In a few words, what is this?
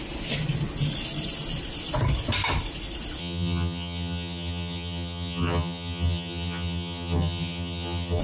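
water tap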